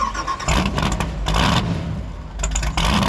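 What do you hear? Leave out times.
High-performance speedboat engines running hard over a string of short cuts.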